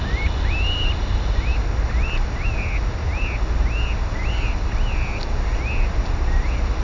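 A songbird calling: a steady series of short whistled notes, each sliding up and then levelling off, about one every half second, over a steady low rumble.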